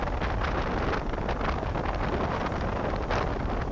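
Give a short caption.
Steady wind buffeting the microphone of a moving motorcycle, over the bike's engine running underneath.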